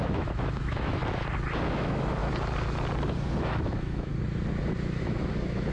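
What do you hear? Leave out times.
Motorcycle engine running steadily at road speed, with wind rushing and buffeting over the microphone.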